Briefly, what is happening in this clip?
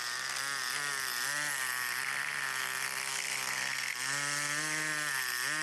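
Small two-stroke nitro glow engine of a 1/10-scale Kyosho QRC Wild Dodge Ram RC crawler running, its revs rising briefly again and again as the truck is driven, with a steady high whine alongside.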